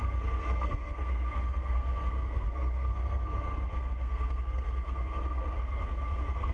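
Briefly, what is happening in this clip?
Wind rushing over the camera microphone during a fast road-bike descent: a steady low rumble, with tyre noise on asphalt and a thin, steady whine over it.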